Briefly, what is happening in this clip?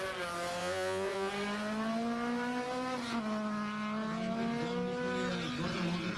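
Peugeot 306 Maxi hill-climb car's engine idling steadily, with a few short blips of the throttle.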